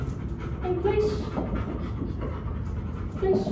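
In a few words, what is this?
dog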